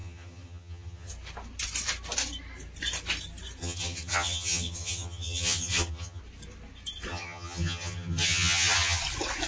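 Iron chain clinking and rattling in short, sharp clatters as a water buffalo is led on it. From about seven and a half seconds in, water sloshes and splashes in a stone trough as the buffalo drinks.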